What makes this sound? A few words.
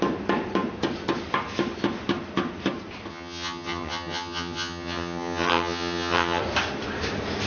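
hammer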